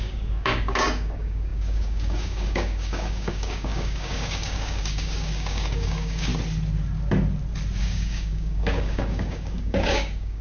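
Cardboard box and plastic bubble wrap being handled as a wrapped light is pulled out of its box: scattered knocks, scrapes and crinkly rustles, loudest about half a second in and again near the end.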